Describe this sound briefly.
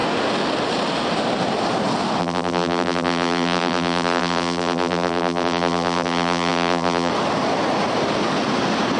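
RS-25 liquid-hydrogen rocket engine firing on a test stand: a steady, unbroken rush of exhaust noise heard from a distance, even in level throughout.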